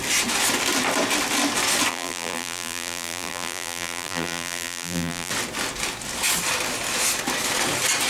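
Polystyrene foam packing blocks rubbing and scraping under the hands as the 3D printer is worked loose from them, with scattered light clicks and knocks.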